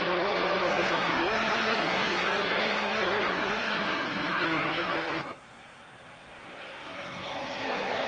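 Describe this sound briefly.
Citroën AX Sport race cars' small four-cylinder engines running at high revs as a pack laps the circuit, several engine notes overlapping.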